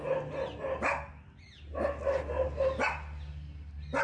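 Dog barking during play: about five sharp barks, roughly a second apart.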